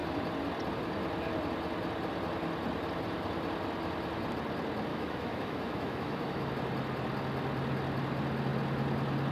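A vehicle engine idling steadily under a constant outdoor hum, with a low steady drone coming in about five and a half seconds in.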